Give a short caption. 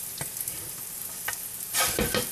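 Eggs sizzling faintly in bacon grease in a Sunbeam electric fry pan, broken by a handful of sharp clinks and clatters of utensils, pan and china plates.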